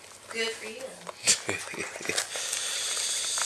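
A few faint, sharp clicks of a small hand tool working the bolts of a cleat on a cycling shoe's sole as it is tightened, with a brief low voice about half a second in.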